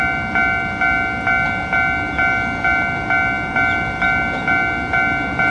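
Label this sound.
train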